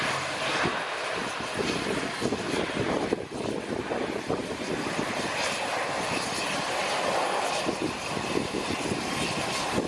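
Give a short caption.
Lockheed C-130 Hercules turboprop engines running, a loud and steady noise without pause.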